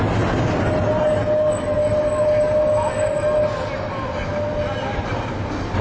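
A van passing close along the street, with a steady squeal held for about three seconds, over voices.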